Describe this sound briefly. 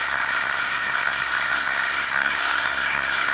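Challenger II ultralight's pusher engine running steadily at a constant power setting in flight, under a steady rush of wind on the wing-mounted camera.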